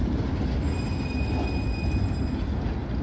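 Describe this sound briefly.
71-623 (KTM-23) trams running past on street rails, a loud low rumble of wheels on track.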